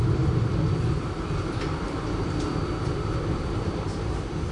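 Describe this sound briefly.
Mainz GT6M low-floor tram running, heard as a muffled low rumble with faint steady whining tones above it.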